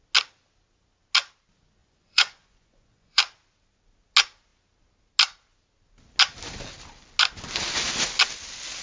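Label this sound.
clock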